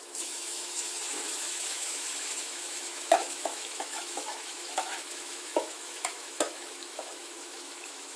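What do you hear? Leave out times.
Yogurt-marinated chicken sizzling as it goes into hot oil and fried onions in a metal kadai.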